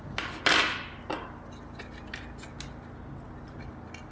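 Hands handling an opened clock radio's plastic case and circuit board: a few sharp clicks and a short scraping rub about a second in, over a low steady hum.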